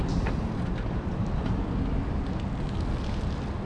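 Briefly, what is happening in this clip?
Wind buffeting the microphone of a camera carried on a moving bicycle, a steady low rumble mixed with tyre and path noise. A few light clicks and rattles come through it.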